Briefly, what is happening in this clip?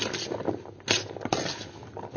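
A spoon stirring a bowl of diced boiled vegetables for vinegret: irregular soft wet clicks and scrapes as the pieces are turned over and the spoon scrapes the bowl.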